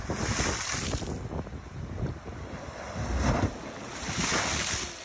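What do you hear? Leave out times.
Sea waves surging against a rocky shore and forcing water up through a blowhole in the rock.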